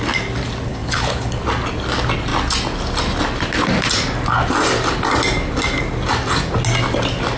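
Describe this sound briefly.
Close-up eating sounds: wide flat noodles with cucumber slurped and chewed, with several longer slurps. Chopsticks click against the ceramic bowl throughout.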